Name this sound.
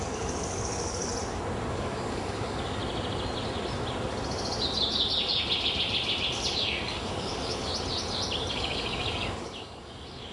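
bird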